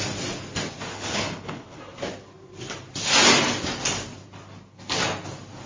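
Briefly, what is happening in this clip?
Whiteboard marker rubbing and squeaking across a whiteboard as words are written, in irregular strokes with short pauses between them.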